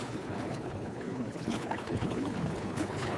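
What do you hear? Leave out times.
Motor boat running on the water, its outboard engine giving a steady low hum, with wind noise on the microphone.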